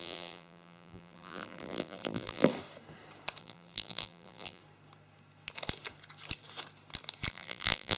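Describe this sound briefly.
Packaging being handled: a cardboard box's inner tray sliding out with a soft hiss.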